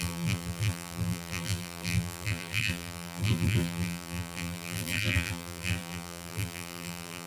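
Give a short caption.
Irregular small clicks and taps of wire ends and a screwdriver being worked into the screw terminals of an amplifier board.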